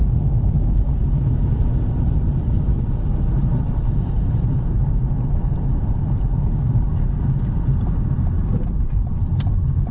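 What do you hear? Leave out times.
A car driving, heard inside the cabin: a steady, loud low rumble of road and engine noise.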